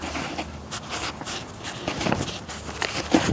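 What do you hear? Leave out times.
Light clicks and knocks of metal engine parts being handled.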